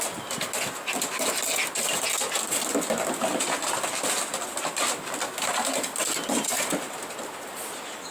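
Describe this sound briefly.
Havanese puppies playing on wooden deck boards: an irregular patter of small paws scrabbling and clicking on the wood, with rustling scuffles as they tussle with a plush toy.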